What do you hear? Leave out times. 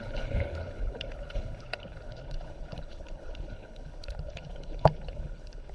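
Muffled water heard through an action camera's waterproof housing held underwater.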